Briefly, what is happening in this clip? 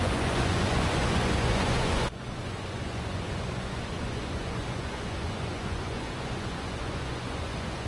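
Rushing water of the Aliwagwag Falls cascade, a steady, loud hiss of falling water.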